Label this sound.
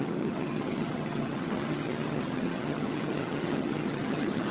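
freight train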